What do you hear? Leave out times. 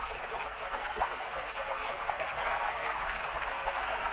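A dense chorus of frogs croaking without a break, many calls overlapping.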